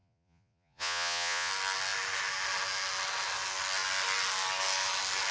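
Electric hair clipper buzzing steadily as it shaves a head close, starting abruptly about a second in.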